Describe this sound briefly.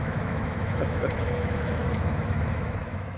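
Steady outdoor rumble of vehicle traffic and engines across a large open parking lot.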